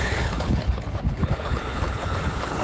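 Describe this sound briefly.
Twin 80 mm electric ducted fans of a Freewing MiG-29 RC jet whining at low throttle while taxiing, the pitch shifting a few times as the throttle changes. Wind buffets the microphone with uneven low rumbles.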